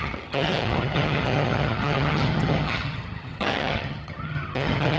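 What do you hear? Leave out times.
Skateboards rolling on concrete, with repeated sharp clacks of the boards popping and landing as tricks are tried. The clacks come at irregular intervals throughout.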